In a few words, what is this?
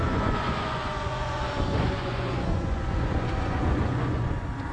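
motorcycle engine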